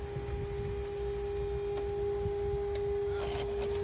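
A steady, unchanging hum-like tone at one pitch, with low rumbling noise beneath it and a few faint clicks about three and a half seconds in.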